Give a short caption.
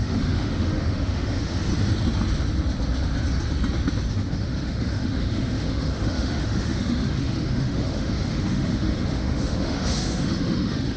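A train running along the rails: a steady low rumble of wheels on track.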